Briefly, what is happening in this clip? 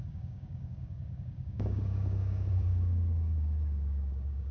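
Side-by-side UTV engine running, a low drone that rises and falls with the throttle as it drives a dirt trail, heard from on board.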